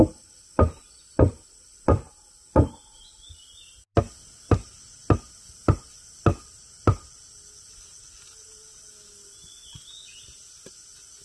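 Wooden mallet knocking a wooden stake into the ground: five blows about two a second, a short break, then six more. A steady insect buzz runs underneath.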